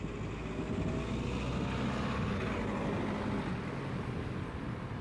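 A car driving past close by, engine and tyre noise swelling to a peak about halfway through and then easing off as it moves away.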